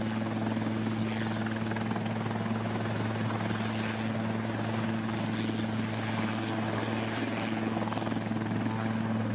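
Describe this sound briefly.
Air ambulance helicopter hovering low and close, its engines and rotors running with a loud, steady hum over a wash of rotor noise.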